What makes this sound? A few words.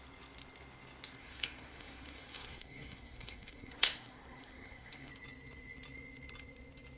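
fire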